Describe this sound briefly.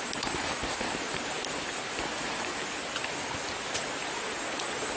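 Steady outdoor background hiss with a few sharp little clicks and taps scattered through it.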